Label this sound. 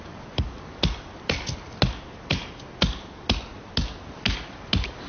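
axe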